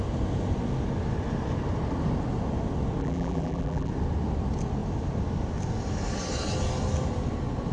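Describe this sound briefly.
City street traffic: a steady, low rumble of passing vehicles.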